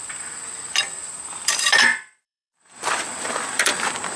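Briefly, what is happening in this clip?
Scattered metallic clinks and knocks of hand tools and car parts being worked under a car, some sharper than others. A steady high insect drone runs underneath.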